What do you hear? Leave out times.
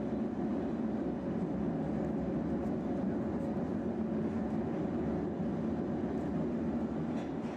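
London Underground S7 Stock train running at speed between stations, heard from inside the carriage: a steady rumble of wheels on rail with a low motor hum and a few faint clicks.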